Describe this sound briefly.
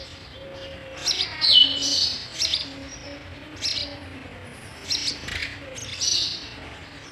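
House sparrows chirping at the nest while an adult feeds the chicks.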